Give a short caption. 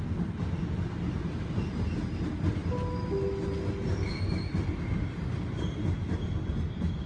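A commuter electric train pulling into the platform.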